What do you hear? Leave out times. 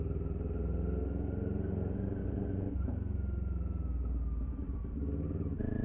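Kawasaki Ninja 400 parallel-twin engine running while the bike is ridden.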